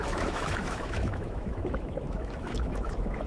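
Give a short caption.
Underwater water sounds.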